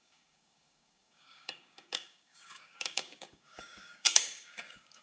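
Irregular sharp metallic clicks and clacks of snap ring pliers and other hand tools working a stubborn snap ring out of a driveshaft universal joint. The clicking starts after a quiet second or so and comes in uneven clusters, loudest about four seconds in.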